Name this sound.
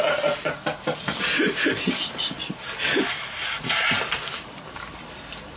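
laughter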